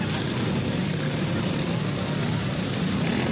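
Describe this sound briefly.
A pack of small motorcycles running at low speed close by, engines idling and blipping.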